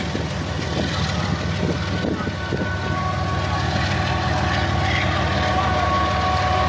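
Diesel freight locomotive and its train moving away along the track: a steady low engine drone, with a few faint wheel clicks on the rails.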